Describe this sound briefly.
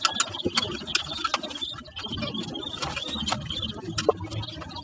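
Irregular metallic clicks and clinks of hand tools being worked on a differential housing during an overhaul. Faint birds chirp in the background.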